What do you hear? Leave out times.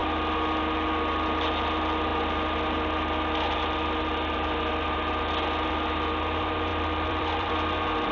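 Heavy diesel engine running steadily at constant speed.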